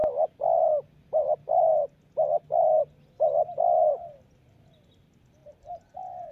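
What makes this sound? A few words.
dove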